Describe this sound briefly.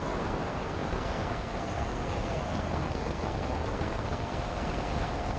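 Steady hum of a camera drone's motors and propellers mixed with wind noise, with a faint whine that wavers slightly in pitch.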